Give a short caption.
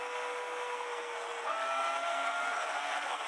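Steady mechanical whine heard inside a moving car, holding a near-constant pitch that wavers slightly.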